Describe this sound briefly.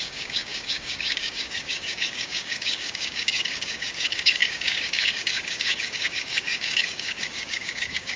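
Hand drill fire-making: a wooden spindle spun back and forth between the palms, grinding into a wooden fireboard with a fast, scratchy rubbing.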